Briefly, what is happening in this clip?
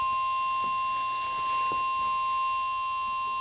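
NOAA Weather Radio's 1050 Hz warning alarm tone, one steady, harsh beep heard through a Midland weather radio's small speaker, signalling that a warning is about to be broadcast.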